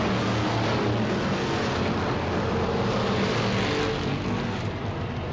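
Pack of V8-powered dirt-track Sportsman stock cars running at speed around the oval: a steady, dense engine noise of several cars together, easing slightly near the end.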